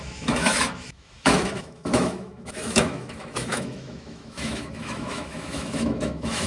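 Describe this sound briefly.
Ash being scraped out of the firebox of a small steel wood stove, a tool rasping over the ash and steel floor in a run of uneven scraping strokes.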